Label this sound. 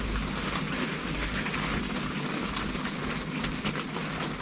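background noise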